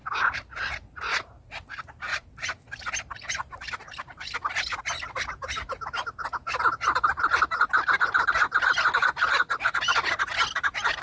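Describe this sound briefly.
Chukar partridges calling.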